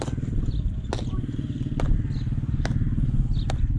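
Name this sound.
dough patting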